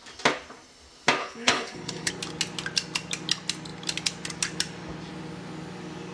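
Wooden chopsticks beating eggs in a ceramic bowl, a quick run of clicks against the bowl, about six a second, starting about one and a half seconds in. A few louder knocks come before it, and a steady low hum runs under the beating.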